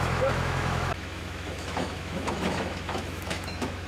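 A vehicle engine idling with a steady low hum. It cuts off abruptly about a second in, giving way to a quieter steady low hum with a few faint scattered clicks.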